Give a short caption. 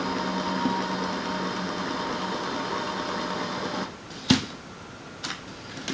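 Electric motors of a LEGO gantry robot running with a steady whir as the carriage moves the gripper head over the board.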